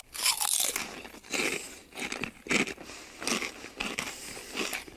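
A crunchy bite into a KFC chicken sandwich about half a second in. Then chewing, with short soft crunches about once or twice a second.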